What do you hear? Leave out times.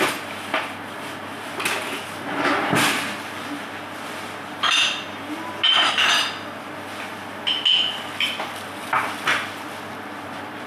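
Kitchen clatter as dishes and utensils are handled: irregular knocks and scrapes.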